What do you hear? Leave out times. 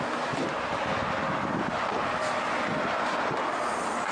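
Footsteps on a gritty, salted parking lot, a few scattered scuffs and knocks, over steady outdoor noise.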